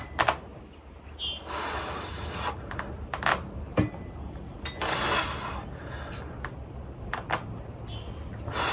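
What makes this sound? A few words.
breathing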